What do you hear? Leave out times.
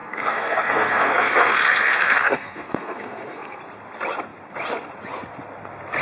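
Radio-controlled car driving on loose dirt: several surges of motor and tyres scrabbling as it accelerates.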